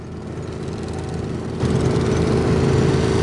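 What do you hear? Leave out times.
A motor vehicle's engine running steadily with a low rumble.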